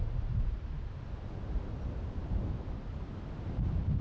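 Wind buffeting a camera microphone: a steady rushing noise with low, gusty rumbles, strongest at the start and again near the end.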